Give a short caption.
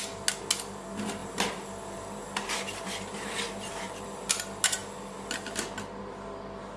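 Metal spatula blades chopping avocado on the steel cold pan of a rolled-ice-cream station.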